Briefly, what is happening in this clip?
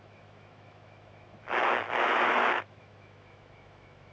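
Piper Warrior's four-cylinder Lycoming engine running steadily on final approach, with a faint high whine slowly falling in pitch.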